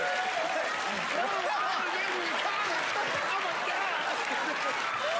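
Studio audience laughing and applauding, with many voices laughing over one another.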